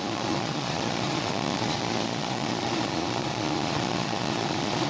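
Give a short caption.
Steady engine and propeller noise with rushing air, heard inside the cockpit of an Aeroprakt A22 Foxbat microlight on final approach.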